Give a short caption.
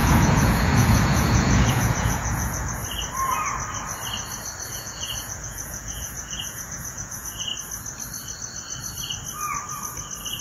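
Spotted deer (chital) and sambar deer giving alarm calls at night.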